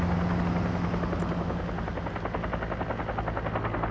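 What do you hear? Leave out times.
Helicopter lifting off and flying away, its rotor blades beating in a fast, steady chop over the engine's hum.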